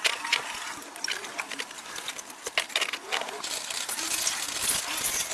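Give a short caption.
Hand-cranked meat grinder being handled and assembled: scattered metal clicks and knocks as its parts are fitted and the crank is turned.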